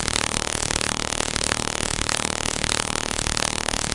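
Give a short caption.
Steady static hiss, even and unchanging, with no other sound in it.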